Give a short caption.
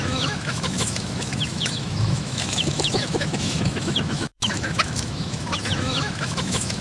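Chickens clucking and chattering.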